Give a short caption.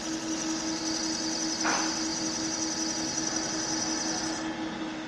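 Valve-seat cutting machine milling an 86 mm valve seat in a locomotive engine cylinder head: the spindle runs with a steady hum while the cutter scrapes the metal.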